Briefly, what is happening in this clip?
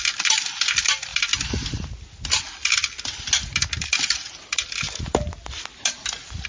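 Homemade hand seeder's seed-metering disc and roller-chain drive turning as its raised drive wheel is rotated by hand: irregular clicks and rattles, with oat seeds dropping into a plastic tray.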